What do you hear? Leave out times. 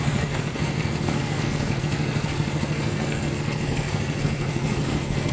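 Band sawmill running steadily as its blade rips lengthwise through a log, the drive's steady hum mixed with the saw's cutting noise.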